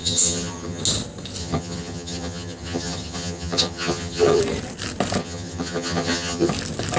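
A hand mixing thick ground urad dal batter with chopped onion, herbs and chillies in a steel bowl: quiet, irregular soft pats and clicks.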